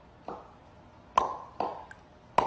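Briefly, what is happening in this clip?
A series of short, sharp water-drop-like plops, each with a brief ringing tail, irregular.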